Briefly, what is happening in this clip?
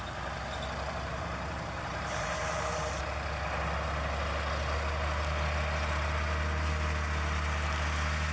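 Tractor diesel engine running steadily under load while pulling a plough.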